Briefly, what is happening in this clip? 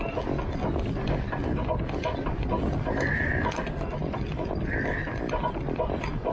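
Bike ridden over rough ground.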